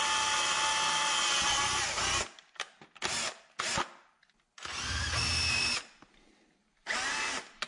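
Cordless drill with a quarter-inch bit boring through a closed-cell molded foam handguard cover. The motor runs at a steady pitch for nearly three seconds and stops. A few short trigger blips follow, then two more runs of about a second each, the last near the end.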